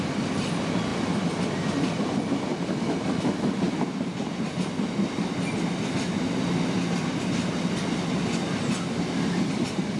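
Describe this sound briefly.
A long string of freight tank wagons rolling past at steady speed. The wheels keep up an even rumble on the rails, with frequent short clicks throughout.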